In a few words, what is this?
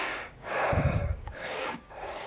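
breathing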